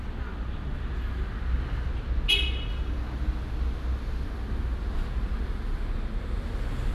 Ln., Wenlin Rd., Shilin Dist., Taipei City - Next to the MRT
Next to the MRT, Next to the MRT, Traffic sound, The sound of birds